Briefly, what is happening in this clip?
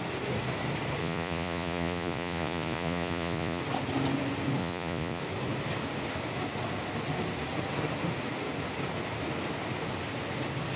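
Blowtorch burning with a steady, even hiss.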